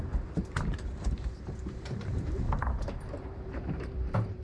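Scattered short clicks and knocks of a fish and tackle being handled on a boat deck, over a steady low rumble and a faint steady hum.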